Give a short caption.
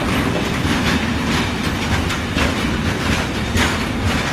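Freight train of hopper wagons rolling over the tracks, its wheels clattering on the rail joints with irregular clicks. The noise slowly fades as the last wagons pass and the train moves away.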